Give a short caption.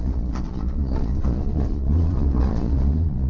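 Hiroshima Electric Railway type 1000 tram running on street track, heard from inside the front of the car.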